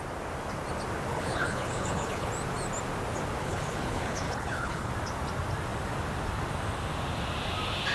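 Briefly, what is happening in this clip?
Outdoor bush ambience fading in.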